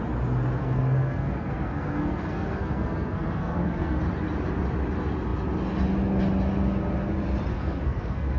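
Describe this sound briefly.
Steady distant city traffic noise heard from high above the street, with a low rumble underneath.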